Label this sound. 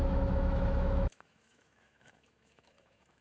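armored vehicle engine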